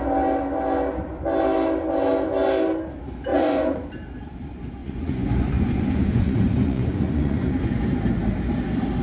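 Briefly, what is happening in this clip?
Approaching freight train's diesel locomotive sounding its air horn, a chord of several notes, in about six blasts of uneven length.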